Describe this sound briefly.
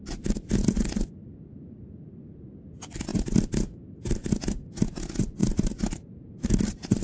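Computer keyboard being typed on in fast runs of keystrokes.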